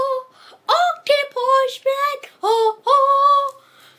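A high voice singing unaccompanied: a string of about six short, held notes with brief breaks between them.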